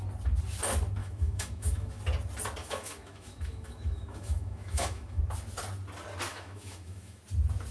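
Scattered clicks and knocks of plastic panels and screws being handled as the covers of a Canon iR3300 copier are taken off, over a low uneven rumble. A faint high steady whistling tone comes in near the end.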